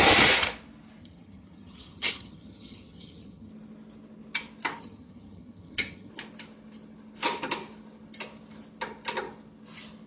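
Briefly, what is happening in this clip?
Impact wrench hammering on a 19 mm suspension bolt, in repeated bursts.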